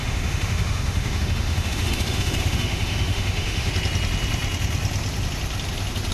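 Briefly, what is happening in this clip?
Steady low vehicle engine rumble.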